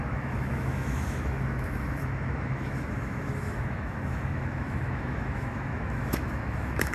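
Steady low rumble of city traffic, with a few faint clicks near the end.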